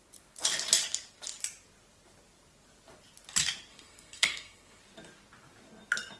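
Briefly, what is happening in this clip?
Wooden-handled paintbrushes clattering lightly against each other and the wooden table as they are handled and sorted.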